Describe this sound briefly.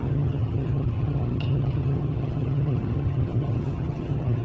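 Steady low hum and rumble of background machinery.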